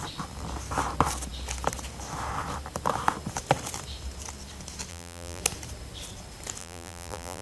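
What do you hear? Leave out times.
Origami paper being folded and creased by hand.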